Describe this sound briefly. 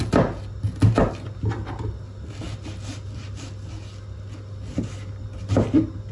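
A knife chopping an onion finely on a plastic cutting board.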